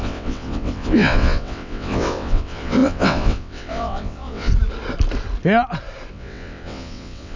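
A mountain biker breathing hard with short voiced grunts and exhales, one falling in pitch about a second in, while pedalling up a rocky climb. Scattered knocks and rattles from the bike going over rocks sound under the breathing, along with a low rumble on the microphone.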